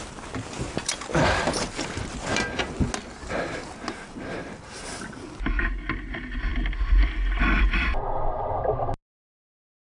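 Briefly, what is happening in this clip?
A hooked muskie splashing at the surface beside a boat as it is scooped into a landing net, with irregular knocks and scrapes of the net and gear against the boat.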